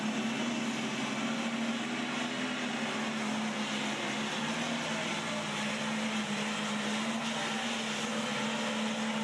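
Diesel pulling tractor running flat out under full load as it drags the weight sled down the track. The engine holds a steady, unbroken pitch.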